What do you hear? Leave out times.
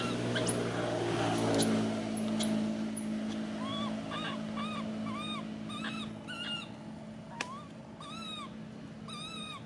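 Baby long-tailed macaque screaming.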